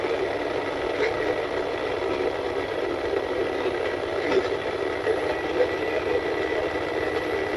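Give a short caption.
A steady mechanical hum, like a motor running, with a few faint clicks.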